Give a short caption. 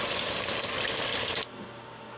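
Beer-battered crappie pieces deep-frying in hot oil in a stainless steel pot, sizzling and crackling. The sizzle grows louder as another battered piece goes in.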